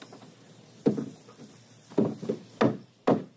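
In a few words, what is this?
hammer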